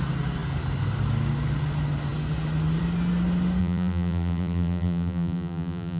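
A pack of autograss racing cars, small hatchbacks, with several engines running hard at once as they lap a dirt track. The engine note rises slightly about two and a half seconds in.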